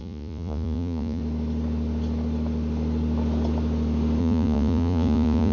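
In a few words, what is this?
jeep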